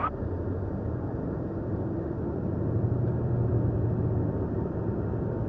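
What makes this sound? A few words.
police siren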